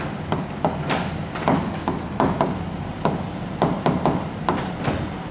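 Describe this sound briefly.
Marker pen writing on a whiteboard: a run of quick rubbing strokes and small taps as letters are written.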